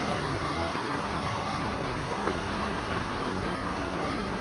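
Steady rain falling, an even hiss with no breaks or strikes.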